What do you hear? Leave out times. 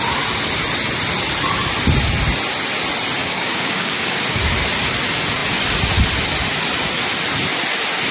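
Steady rushing of a waterfall, an even hiss with no change.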